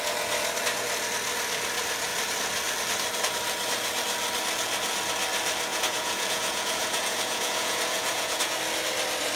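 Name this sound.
bandsaw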